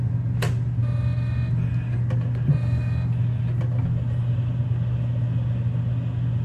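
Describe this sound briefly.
Imation SuperDisk LS-120 drive spinning and reading a freshly inserted LS-120 disk: a steady whirring hum.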